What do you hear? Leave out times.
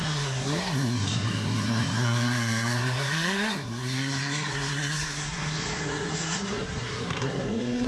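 Several off-road race buggy engines racing on a dirt track, revving hard with pitch climbing and dropping over and over as they accelerate, shift and lift off for corners.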